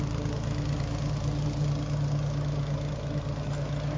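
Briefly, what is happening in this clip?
Toro TimeMaster 30-inch commercial walk-behind mower's engine running steadily under load as it cuts grass.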